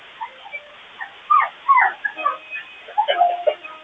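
Young puppies whining and squeaking in short cries that slide up and down in pitch. In the second half a few steady held notes come from the children's toy keyboard the puppy is pawing. All of it is heard through a home security camera's thin microphone.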